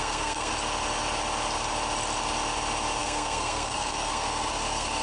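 Steady mechanical whir and hum from a running machine, unchanging in pitch and level, with one faint click a little under half a second in.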